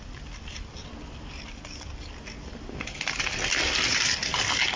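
Plastic sweet wrappers on a hand-held garland of dried fruit crinkling and rustling as it is moved. The rustling starts about two and a half seconds in and is full of small clicks.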